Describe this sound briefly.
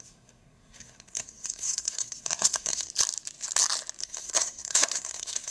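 2010-11 SP Authentic hockey card pack's foil wrapper being torn open and crumpled by hand.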